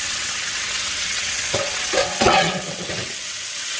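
Chicken wings sizzling steadily in hot oil in a wok with minced garlic and ginger, as they are pushed in from a metal plate and stirred with chopsticks. About two seconds in there is a brief, louder ringing scrape of metal and chopsticks.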